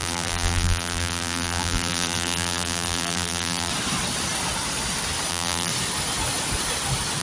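Steady rush of water from a rocky mountain stream and a waterfall splashing into its plunge pool, with a few low bumps about half a second in.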